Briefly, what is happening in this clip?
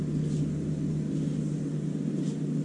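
Steady low machine hum with a held low tone.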